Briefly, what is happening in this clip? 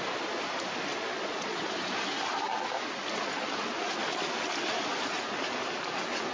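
Steady outdoor background hiss.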